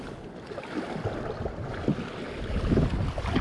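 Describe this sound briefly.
Kayak paddle strokes splashing through choppy sea water.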